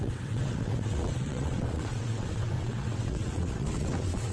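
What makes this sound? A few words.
boat motor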